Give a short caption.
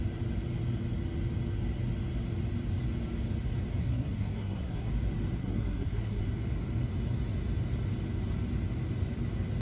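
Boeing 757-200 cabin noise while taxiing: a steady jet engine roar at low power with several steady whining tones, heard from a seat over the wing.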